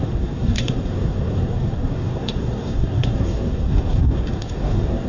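Scattered light metal clicks as a steel tool fitted over the shaft of a Toyota Hiace aircon blower motor is shifted and worked, the clearest click about a second in, over a steady low background rumble.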